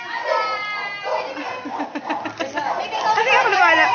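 Several people talking at once, with some high-pitched voices among them.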